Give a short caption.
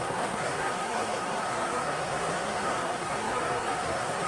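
Steady noise of heavy construction machinery running on a building site.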